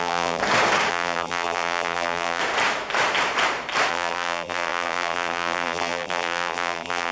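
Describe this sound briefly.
A large group clapping their hands, a dense stream of many claps at once that starts abruptly.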